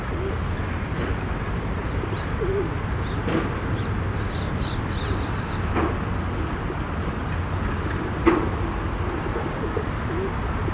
Yonghe Dist., New Taipei City, Taiwan - In Riverside Park
In Riverside Park, Child, Pigeon, Traffic Sound
Rode NT4+Zoom H4n